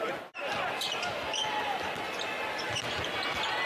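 Live basketball court sound: a ball dribbling on the hardwood amid a background of arena voices, after a brief dropout about half a second in.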